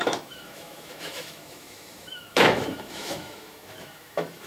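Tools and timber handled at a wooden boat's stem: a few light clicks and taps, and one loud wooden thunk about halfway through.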